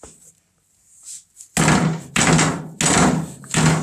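Soft-faced mallet tapping a rubber profile seal down into a cast-iron pump guide claw: a run of dull thuds about every two-thirds of a second, starting a little under two seconds in, driving the seal into its seat.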